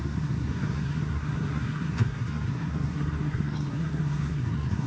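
Heavy military truck's diesel engine running steadily with a low, even engine note. There is a faint click about two seconds in and a sharp knock near the end.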